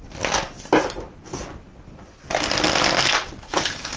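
Tarot deck being handled and shuffled: a few light taps of the cards, then, from about two and a half seconds in, a loud rapid crackling run of cards falling together for about a second as the deck is shuffled.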